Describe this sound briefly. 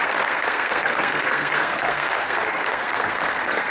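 Large audience applauding steadily, many hands clapping together in a long, unbroken ovation.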